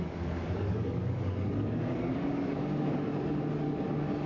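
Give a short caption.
Outboard motors of a motorboat running at speed over rushing wind and water.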